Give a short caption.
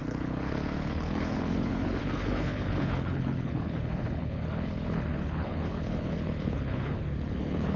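1981 Kawasaki KE175's single-cylinder two-stroke engine running steadily.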